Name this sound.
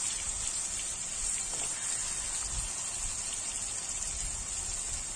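frying fish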